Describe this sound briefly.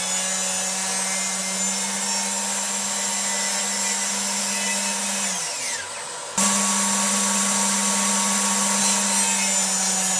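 Jobsite table saw running and cutting 2x4 SPF lumber, with a steady motor hum and whine whose pitch dips slightly under load. The sound changes abruptly at a few edits.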